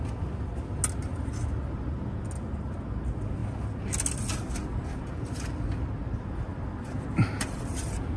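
A cloth rag rubbing and dabbing over a diesel engine's oily surfaces, heard as a few short rustles and clicks. A steady low rumble runs underneath.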